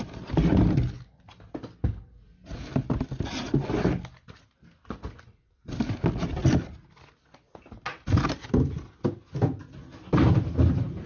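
Cardboard case being handled right against the microphone: repeated rubbing, scraping and dull thuds in bursts of a second or two.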